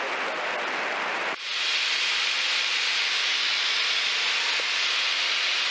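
Steady in-flight noise of a Piper Tomahawk heard through the aircraft's intercom audio feed. About one and a half seconds in, the fuller noise cuts off abruptly, leaving a thinner, higher-pitched steady hiss.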